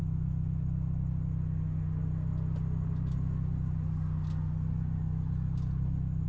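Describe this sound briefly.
Car engine idling steadily, an even low rumble heard from inside the cabin, with a few faint ticks.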